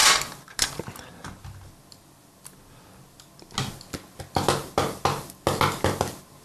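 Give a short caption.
Shrink-wrapped cardboard trading-card hobby boxes being handled.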